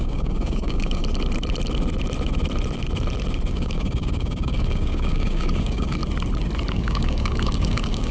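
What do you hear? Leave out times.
ASMR 'helicopter' trigger: a loud, fast, steady rumbling flutter worked right on the microphone, imitating a helicopter's rotor.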